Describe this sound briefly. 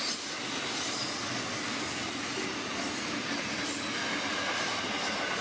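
Freight train's container wagons rolling steadily past.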